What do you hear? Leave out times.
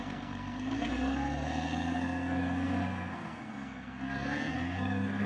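Caterpillar D6R XL bulldozer's diesel engine running hard.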